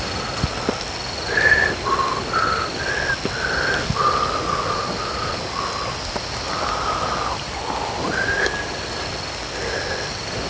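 Outdoor night ambience: insects trilling steadily and high, over which an animal gives a run of short calls that step up and down in pitch.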